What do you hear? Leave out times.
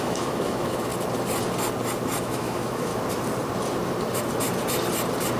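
Pencil drawing on paper.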